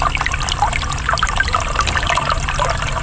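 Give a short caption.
Thin stream of water pouring steadily from a bamboo spout and splashing and trickling onto wet rocks and shallow water, with a low steady rumble underneath.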